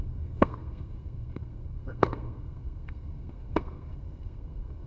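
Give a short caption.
Tennis rally.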